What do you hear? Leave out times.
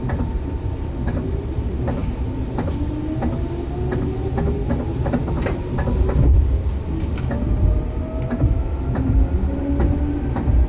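Seibu 2000 series electric train heard from inside the car as it accelerates.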